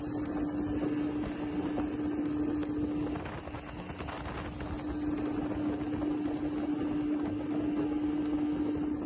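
Bass boat's outboard motor running steadily at speed, a steady hum, with wind buffeting the microphone and the rush of water off the hull.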